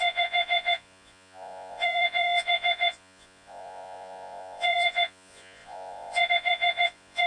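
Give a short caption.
Morse code (CW) from a Xiegu X-6100 transceiver keyed with a paddle: steady-pitched beeps in groups of dots and dashes. Between groups come short rushes of narrow-filtered receiver hiss.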